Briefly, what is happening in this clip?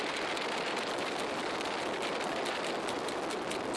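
Wind rushing over the microphone and the road noise of a moving car, with the hoofbeats of a trotting Standardbred horse on asphalt coming through faintly as light clicks.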